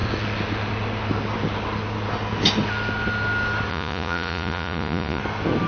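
Caterpillar 966F wheel loader's diesel engine running steadily. A single sharp bang comes a little before halfway, and then a reversing alarm sounds in long, evenly spaced beeps as the loader backs away from the pile.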